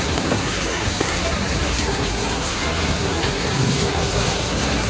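An indoor fountain's small water jets splashing steadily into its pool.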